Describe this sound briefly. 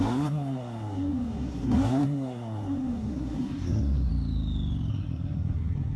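Porsche 991.2 Turbo S's twin-turbo 3.8-litre flat-six idling through an Armytrix valvetronic exhaust.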